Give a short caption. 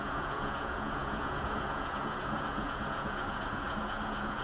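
Black felt-tip marker rubbing and scratching steadily on sketchbook paper as a large area is coloured in, over a steady background hiss and low hum.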